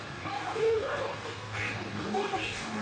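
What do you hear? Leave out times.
Several voices chattering over one another around a dining table, with a steady low hum underneath.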